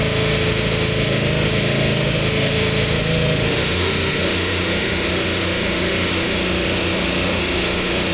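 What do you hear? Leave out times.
Backhoe loader's diesel engine running steadily.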